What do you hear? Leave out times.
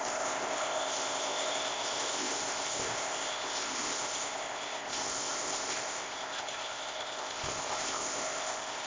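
Dyson vacuum running with its hose nozzle sucking up a pile of crunchy dry debris from a shag rug: a steady motor whine under continuous rattling and crackling as the bits are pulled through the hose.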